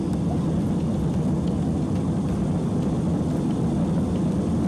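Loud, steady roar of a jet airliner's engines and rushing air, heard from inside the passenger cabin.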